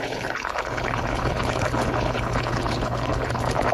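Creamy chicken and spinach sauce simmering in a stainless steel pot: a steady bubbling hiss with a few small pops near the end.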